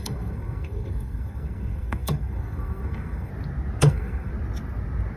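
Plastic clicks from a windscreen wiper blade's connector being worked onto the wiper arm: a few light ticks and two sharper clicks, about two seconds and four seconds in, the second the loudest.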